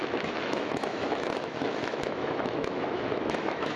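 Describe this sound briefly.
Many fireworks going off across the area at once: a dense, unbroken barrage of overlapping bangs and crackles with no pause.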